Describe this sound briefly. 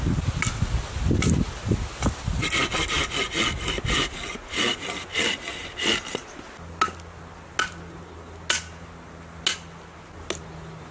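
Fixed-blade bushcraft knife chopping into wood on a stump.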